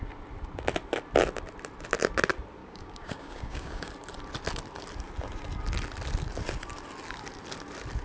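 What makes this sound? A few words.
plastic bag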